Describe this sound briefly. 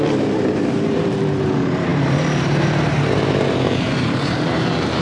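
Engine running steadily.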